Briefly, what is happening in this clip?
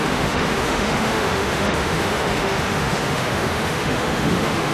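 Heavy thunderstorm rain pouring steadily.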